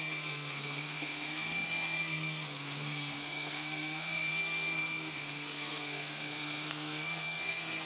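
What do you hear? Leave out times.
Upright vacuum cleaner running continuously on carpet: a steady high whine over a rushing hiss, with a lower hum that wavers.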